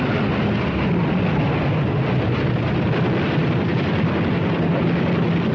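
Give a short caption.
Aircraft engine running loud and steady over a rushing noise.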